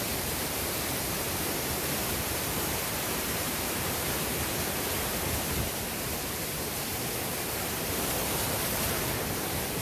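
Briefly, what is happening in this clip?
Mountain stream rushing over a small waterfall and down a rocky whitewater chute: a steady roar of churning water.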